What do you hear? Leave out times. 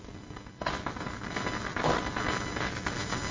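Pen writing on an interactive smart board's screen.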